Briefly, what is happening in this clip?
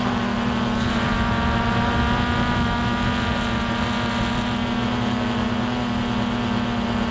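A drone's electric motors and propellers whining steadily, heard through its onboard camera, with wind rumble on the microphone.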